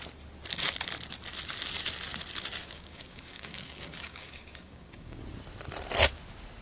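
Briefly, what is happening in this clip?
Clear plastic bag crinkling as heart-shaped glitter is shaken out of it onto foam-bead slime.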